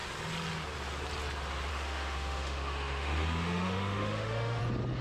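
Off-road 4x4's engine working through mud. The revs drop at the start, hold low for a couple of seconds, then climb again in the second half.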